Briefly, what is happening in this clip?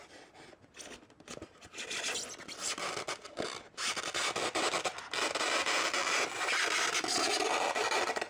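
Figurine being worked out of a tight polystyrene foam packaging insert.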